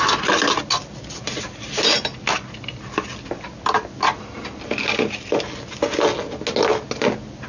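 Small parts being handled: a plastic bag of screws and metal mounting pieces crinkling and clinking, and cables and connectors clicking onto a cardboard surface. The handling noises come in quick irregular clusters and stop about seven seconds in.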